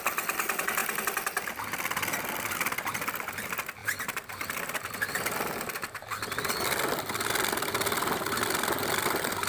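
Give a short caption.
Small electric motor spinning the beater drum of a cardboard model wheat thresher, running with a fast, even rattle.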